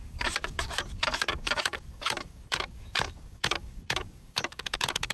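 Claw hammer driving a wooden yardstick stake into the ground: sharp blows roughly two a second, then near the end a rapid run of much quicker, even taps.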